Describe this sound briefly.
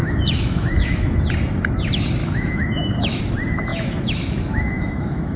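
A bird calling over and over, a short note sliding down in pitch alternating with a flat, level note, over a steady low rumble.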